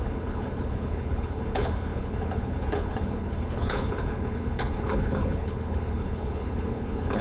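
Scattered soft taps and knocks of hands and biscuit dough against a metal mixing bowl and a baking sheet as drop biscuits are portioned by hand, over a steady low hum; the loudest knock comes near the end.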